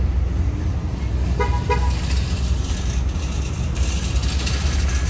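Two short car-horn toots in quick succession about one and a half seconds in, over a steady low rumble.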